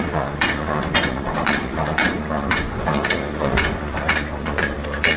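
A bicycle in motion clicking regularly about twice a second, over a steady rumble of tyres on the road.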